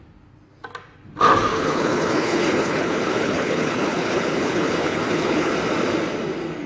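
A Hitachi sliding compound miter saw and the shop vacuum wired to it start together, spinning free without cutting: a click, then a sudden loud start. They run steadily for about five seconds, then spin down with a falling pitch.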